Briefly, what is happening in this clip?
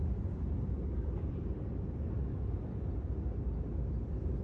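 Metro station escalator running during a long ride down: a steady low rumble with no distinct knocks or changes.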